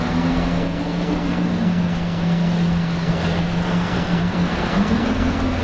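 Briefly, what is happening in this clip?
Lamborghini Aventador V12 engines revving as supercars crawl past, the pitch jumping up and down with throttle blips.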